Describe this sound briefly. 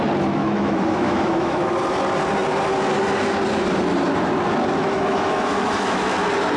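Racing trucks' engines running at speed around a dirt oval: a loud, steady drone of several engines whose pitch wavers slightly as the trucks pass.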